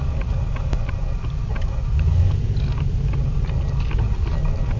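Low, steady rumble of a car's engine and road noise heard inside the cabin while creeping in stop-and-go traffic, with scattered small clicks. A brief pitched beep sounds just before the end.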